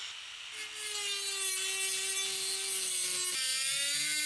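Small electric rotary tool with a thin abrasive cutoff disc grinding into a hardened steel rod: a steady motor whine under a hissing grind that starts about a second in. The pitch sags slightly as the disc bites and shifts about three and a half seconds in.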